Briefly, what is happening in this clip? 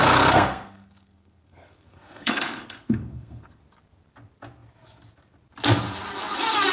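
Power drill driving screws in a series of runs. The first run's motor pitch climbs as it goes, and four or five shorter bursts follow with pauses between.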